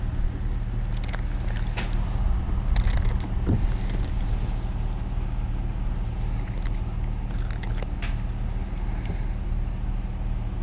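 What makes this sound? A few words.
trolling motor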